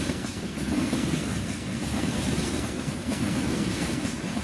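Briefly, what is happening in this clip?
Freight cars of a long mixed freight train rolling steadily past: loud rumble of steel wheels on rail, with a continuous clickety-clack of wheels over the track and faint wheel squeal.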